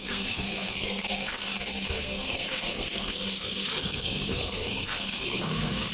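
Batter sizzling as spoonfuls drop into hot oil in the wells of a paniyaram pan: a steady, high hiss, with a few light clicks of the spoon on the pan.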